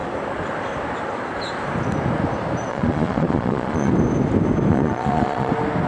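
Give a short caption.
A Canadian Pacific freight train rolling away into the distance with a steady rumble and wind on the microphone.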